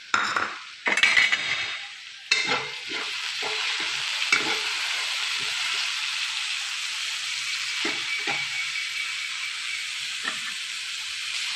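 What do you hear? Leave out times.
Minced garlic and shallots sizzling in hot oil in a wok.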